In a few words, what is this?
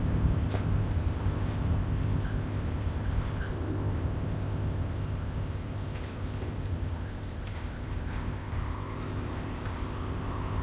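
cleaver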